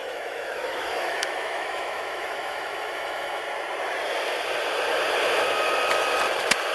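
Receiver hiss from a Yaesu FT-857 transceiver's speaker on 2-metre SSB: a steady rushing noise held within the narrow voice band, growing a little louder. Two faint steady whistle tones sound together for about a second past the middle, and a sharp click comes near the end.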